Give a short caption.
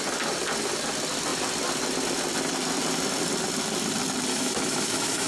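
OO gauge model trains running on the track, a steady whirr of small electric motors and wheels on rail.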